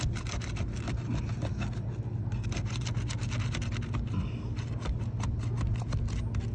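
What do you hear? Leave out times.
A flat hand tool scraping and prying under the tabs of Tamko asphalt shingles, breaking the sealant strip loose, with gritty scrapes and sharp clicks now and then.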